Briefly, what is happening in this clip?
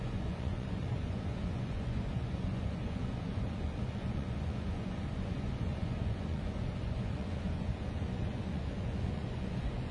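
Steady low rush of airflow and engine noise inside an Airbus A321neo's cockpit on final approach.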